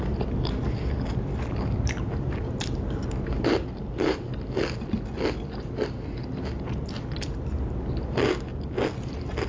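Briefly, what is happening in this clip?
Close-miked chewing of crunchy chips: a run of crisp crunches and bites.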